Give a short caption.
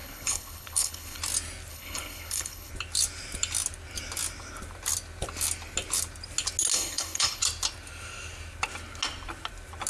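Small metal clicks and clinks of a combination wrench fitting onto and turning bolts as they are run in.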